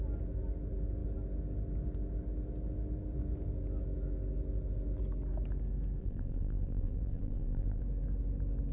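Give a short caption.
Car engine and road rumble heard from inside the cabin.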